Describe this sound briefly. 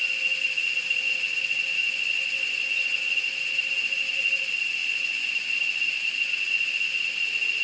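A steady high-pitched whine holds one unchanging pitch throughout.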